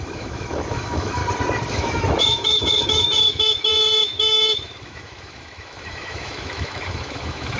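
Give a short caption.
Engine and road rumble of a moving motor vehicle.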